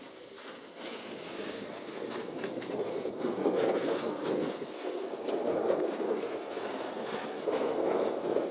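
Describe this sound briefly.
Wind rushing over an action camera's microphone together with a snowboard's edge scraping and hissing over packed snow during a downhill run. The noise swells and eases in waves as the rider turns and gathers speed.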